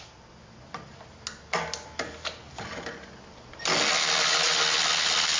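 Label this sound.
power tool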